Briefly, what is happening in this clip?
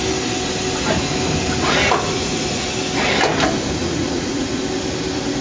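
Tsugami S25 CNC Swiss-type lathe running its loop program with its tools turning at 3,000 rpm: a steady whir and hiss, broken by about four sharp clacks as the machine indexes and its slides move.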